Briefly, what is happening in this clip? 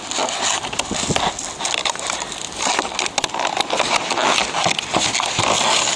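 Clear plastic packaging crinkling and crackling as it is gripped and handled, a dense run of irregular sharp crackles.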